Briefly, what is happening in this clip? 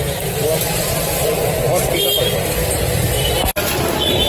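Street-side background din of indistinct voices and traffic.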